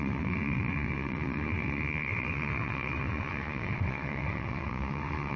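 Wind rumbling on the microphone over a faint, steady hum of distant jet engines, with one short thump about three and a half seconds in.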